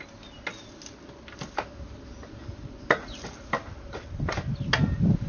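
Scattered metallic clicks and knocks as the greased rear axle of a Royal Enfield Himalayan is pushed through the chain adjuster and wheel hub, the sharpest about three seconds in. A low rumbling handling noise builds in the last second or so.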